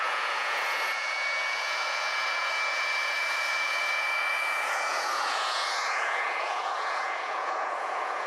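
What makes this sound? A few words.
model jet engine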